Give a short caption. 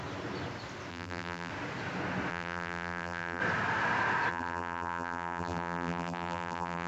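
A vehicle passing by.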